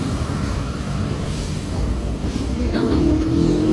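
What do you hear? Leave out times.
Road traffic on a busy street: the steady rumble of passing cars' engines and tyres, swelling and fading as vehicles go by.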